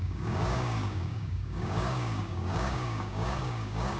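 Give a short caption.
Ducati Scrambler's air-cooled L-twin engine, breathing through an Akrapovic stainless exhaust with twin conical mufflers, starts up and runs steadily for a long stretch.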